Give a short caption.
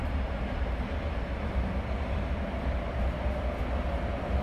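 Tokyo Metro Marunouchi Line 02 series subway train running, heard from inside the car: a steady, heavy rumble of wheels and running gear.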